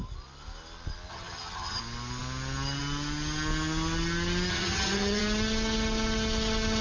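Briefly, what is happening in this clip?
T-Motor AS2814 KV900 brushless outrunner motor spinning an APC 12x6 propeller on a 3S battery, throttled up on a thrust stand.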